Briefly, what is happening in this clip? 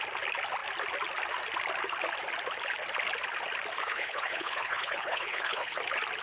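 Shallow river water rushing and splashing over rocks: a steady, even babble.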